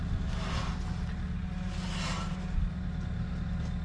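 A steady low engine rumble, with two short swells of hissing noise about a second apart.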